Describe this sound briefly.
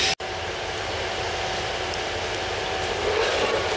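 Train running noise heard from on board a train moving slowly through a station: a steady rumble with a hum, and a few faint wheel clicks.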